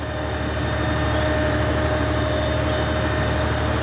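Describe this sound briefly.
Tractor diesel engine running steadily as it pulls a seeding and tillage rig, heard from inside the cab, with a low hum under a steady whine.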